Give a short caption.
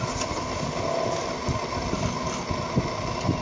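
Camera shutters firing: single clicks and quick runs of two or three frames, over a low, uneven rumble.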